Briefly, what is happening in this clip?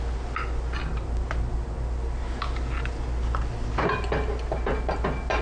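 A spoon stirring shredded cheese into cooked ground beef, knocking and scraping against the dish.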